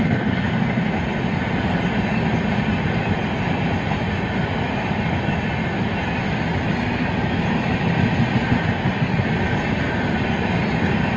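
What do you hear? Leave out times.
Rajdhani Express hauled by a WAP-7 electric locomotive passing at speed.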